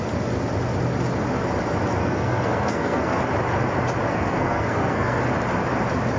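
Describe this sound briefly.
Tour boat's engine running with a steady low hum under an even wash of noise.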